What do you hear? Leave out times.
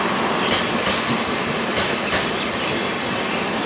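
LHB passenger coaches of an express train rolling past on the loop line, their wheels clacking irregularly over rail joints and points.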